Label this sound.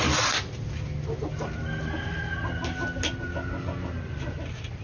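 drill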